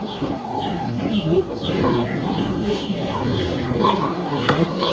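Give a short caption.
Chickens clucking.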